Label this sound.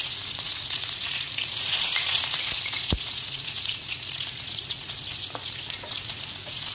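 frying food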